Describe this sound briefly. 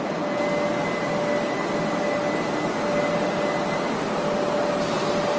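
PVC tablecloth printing machine running on a trial run, its rollers and drive motors making a steady mechanical hum with a constant mid-pitched whine and a fainter higher whine that comes and goes.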